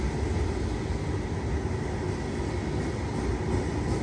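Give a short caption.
Loaded stone hopper cars of a long freight train rolling past, a steady loud rumble of steel wheels on rail, with a faint steady high whine above it.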